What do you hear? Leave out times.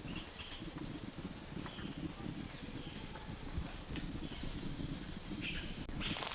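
Steady, high-pitched insect drone with faint bird calls now and then.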